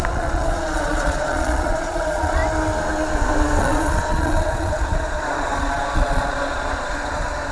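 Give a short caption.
Twin 380 electric motors of a radio-controlled model speedboat running with a steady whine, its pitch dipping and rising a little as the boat turns. A low rumble of wind on the microphone runs underneath.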